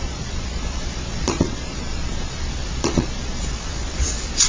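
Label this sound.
breath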